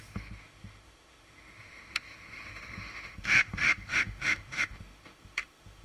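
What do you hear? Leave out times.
Duck quacking: a couple of single quacks.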